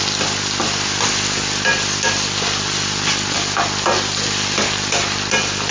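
Sliced onions and carrots sizzling in hot oil in a nonstick frying pan. A spatula stirs them, scraping and tapping against the pan every so often.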